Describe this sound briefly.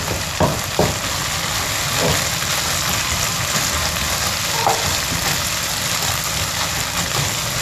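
Ground spice paste of shallot, garlic and chili sizzling in a wok while it is stir-fried with a wooden spatula, with a few short knocks and scrapes of the spatula against the pan.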